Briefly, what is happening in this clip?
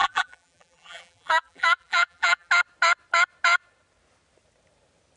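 Turkey yelping.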